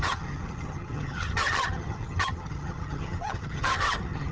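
Pomeranian barking in short, high-pitched yaps, about half a dozen at irregular intervals, one of them longer about four seconds in. Underneath is the steady low rumble of a moving car.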